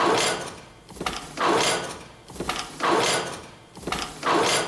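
Weaving loom working in a steady rhythm: a knock followed by a sliding rasp, repeating about every second and a half, four times over, one per pass of the weaving cycle.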